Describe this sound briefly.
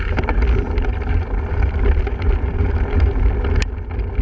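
Wind buffeting the microphone of a camera riding on a single-speed cyclocross bike, a heavy steady rumble with riding noise over it and scattered sharp clicks and rattles from rough ground.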